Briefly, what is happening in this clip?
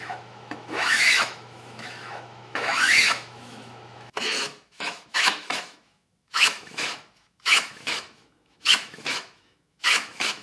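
Hand plane run on its side along a wooden shooting board, its blade slicing shavings off the edge of the wood.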